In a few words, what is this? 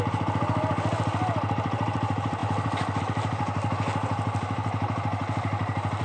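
motorcycle engine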